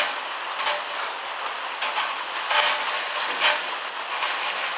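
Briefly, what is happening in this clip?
Rainbow lorikeet making harsh, scratchy chatter: rapid, irregular clicking and rasping strokes, with no words among them.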